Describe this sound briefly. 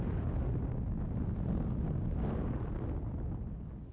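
Loud rush of wind buffeting the microphone at the open door of a small propeller plane in flight, with the engine and propeller droning underneath.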